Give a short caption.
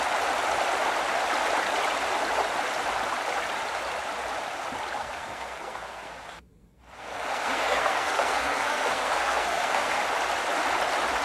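Steady rushing of running water, played as a background track.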